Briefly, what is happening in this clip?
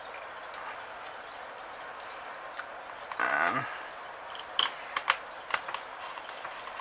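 Scattered small, sharp clicks and taps of screws and small parts being handled and fitted on a carbon-fibre quadcopter frame, irregularly spaced, over a steady hiss.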